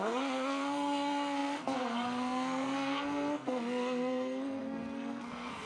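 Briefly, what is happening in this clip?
Rally car engines revving hard through gear changes as they drive the stage, the engine pitch climbing and dropping sharply again and again. Among them is a BMW 3 Series rally car accelerating through the corner.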